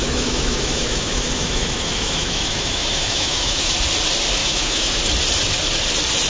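Steady wind noise on the microphone: a dense hiss with a low rumble underneath, cutting off suddenly at the very end.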